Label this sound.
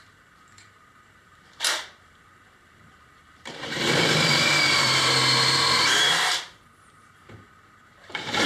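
cordless drill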